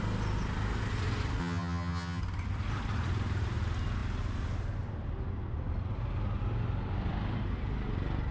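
Road traffic: motor vehicles running past close by with a steady low rumble and road noise; the hiss thins out about halfway through.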